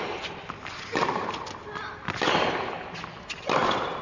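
Tennis rackets striking the ball in a baseline rally: three sharp hits about a second and a quarter apart as the players trade groundstrokes.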